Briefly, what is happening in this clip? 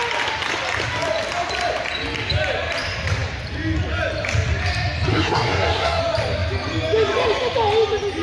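A basketball being dribbled on a hardwood gym floor, with many indistinct voices of players and spectators echoing in the large hall.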